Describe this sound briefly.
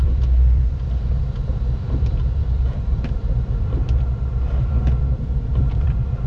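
Heavy truck driving, heard from inside the cab: a steady low engine and road drone on a snow-covered highway, with a few faint clicks and rattles.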